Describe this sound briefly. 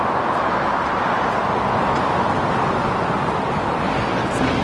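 A steady, even din of street traffic noise with no distinct events.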